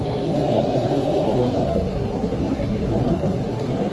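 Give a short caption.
Steady wind rush over a motorcyclist's microphone while riding, with no engine heard: a Yamaha R15 V4 coasting downhill in neutral with its engine switched off.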